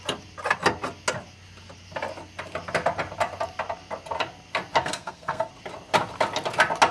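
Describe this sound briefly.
Irregular metal clanks, knocks and scrapes as a steel motor-mount bracket is worked into place against the car's underbody.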